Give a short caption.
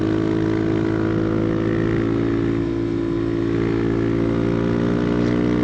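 Suzuki DR-Z400SM single-cylinder four-stroke engine running steadily at cruising speed, heard from a helmet-mounted camera with wind.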